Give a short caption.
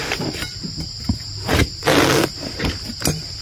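Dry papery sheath of a wild bamboo shoot crackling and tearing in several short bursts as it is pulled by a gloved hand, with dry leaf litter rustling. Insects buzz steadily at a high pitch behind it.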